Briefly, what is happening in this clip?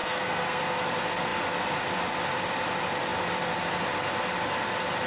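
Steady whirring machine hum with a constant whine in it, from a CNC machining centre running at idle. A few faint light clicks come through as a hex key works the fixture bolts.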